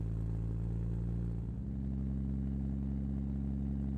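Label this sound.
car engine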